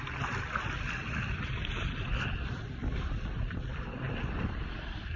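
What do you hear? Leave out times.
Wind buffeting the microphone over water rushing and splashing along the bow of a sailboat under sail.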